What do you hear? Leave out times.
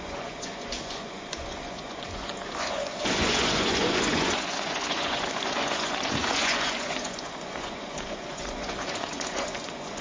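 Rice and shiitake mushrooms simmering in saffron water in a cast iron skillet, stirred with a spatula, with scattered small clicks and splashes of liquid.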